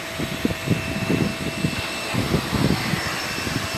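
Wind buffeting the microphone in irregular low rumbling gusts, over a faint steady street hum.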